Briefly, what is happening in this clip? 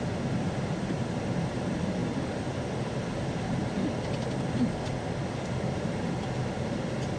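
Steady drone of the ATR 72-600's turboprop engine idling, heard from inside the cockpit while the aircraft stands parked.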